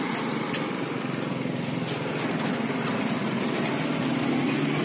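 Car engine idling steadily, with a couple of clicks about half a second in.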